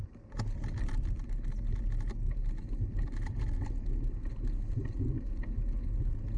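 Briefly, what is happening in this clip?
Bicycle riding noise.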